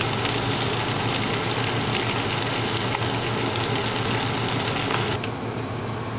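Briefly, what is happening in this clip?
Pork belly sizzling and frying loudly in a nonstick pan, with kimchi frying in the fat.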